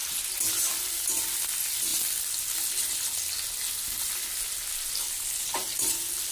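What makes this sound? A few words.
frying onions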